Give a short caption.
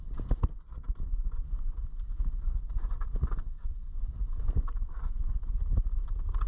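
Mountain bike (a full-suspension Slash) ridden over a dirt and rock trail: tyres rolling and crunching on the ground, with frequent sharp knocks and rattles from the bike over bumps, under a steady low rumble of wind on the microphone.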